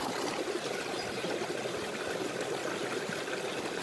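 Shallow stream water trickling steadily over rocks.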